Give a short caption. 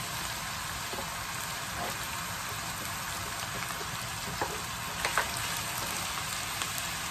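Minced pork sizzling in a frying pan of sautéed onion, garlic and red bell pepper.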